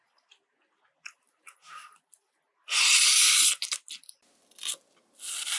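Close-miked food sounds: scattered light clicks and taps, then a loud crunchy rush lasting under a second about two and a half seconds in. Near the end comes the crunch of a knife slicing through a green onion on a wooden board.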